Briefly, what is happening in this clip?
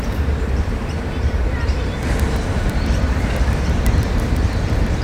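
Outdoor city-park ambience: a steady low rumble with faint, scattered short ticks over it.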